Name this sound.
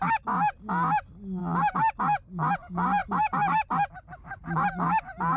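goose call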